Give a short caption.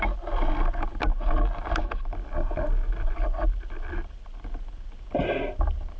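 Underwater water noise from a diver moving with a roller speargun.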